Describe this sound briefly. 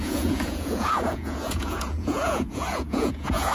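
Microfibre cloth rubbed back and forth with pressure over a damp fabric car seat, a series of rubbing strokes that work the upholstery cleaner back out of the fibres.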